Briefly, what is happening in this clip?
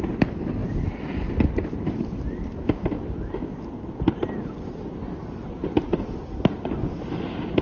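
Fireworks going off: a constant, irregular run of sharp bangs and cracks over a steady low rumble.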